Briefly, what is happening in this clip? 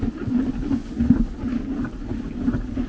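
Horses chewing hay up close, an uneven, continuous crunching and grinding of several mouths at once, with dry hay rustling as they pull at it.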